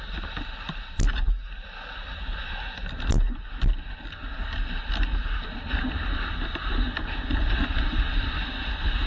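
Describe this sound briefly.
Dog sled running along a packed snow trail behind its team: a steady rushing, rumbling noise of the runners over the snow, with a few sharp clicks and knocks from the sled scattered through.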